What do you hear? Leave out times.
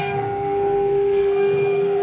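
Omni 1325 CNC router's spindle running with a steady, high whine while the bit cuts a pattern of shallow round pockets into a wooden board, with the rasp of the cut over it.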